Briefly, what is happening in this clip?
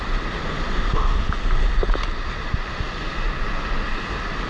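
Ocean surf and water sloshing and splashing against a surfboard, heard from an action camera mounted on the board, with wind on the microphone.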